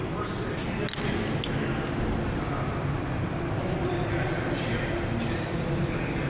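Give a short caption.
Steady city-street background noise.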